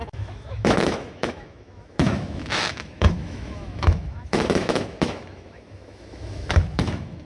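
Aerial fireworks bursting: sharp bangs roughly every second, some coming in quick clusters of several reports, each trailing off in a short crackle or echo.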